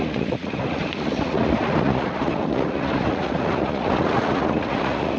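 Steady rush of wind on the microphone over the running noise of a vehicle driving a dirt trail, with a short click near the end.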